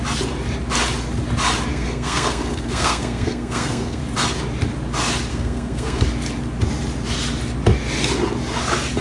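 Palms pressing and pushing pizza dough across an oiled deep-dish pan: soft, repeated rubbing and squishing, one to two presses a second, with a single sharp click about seven and a half seconds in.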